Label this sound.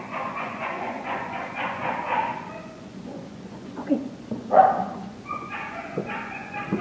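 dog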